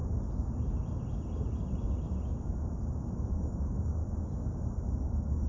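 Steady low outdoor rumble on a small boat, with faint high cricket-like chirps in the background.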